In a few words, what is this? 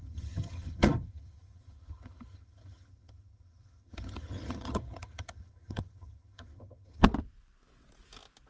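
car door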